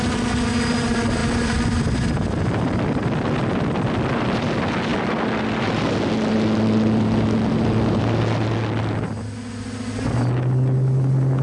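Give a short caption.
Hexacopter's electric motors and propellers running in flight, heard from its own camera as a steady whirring hum with wind rush.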